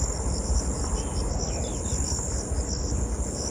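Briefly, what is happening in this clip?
Steady, high-pitched chorus of insects chirring in a fast, even pulse.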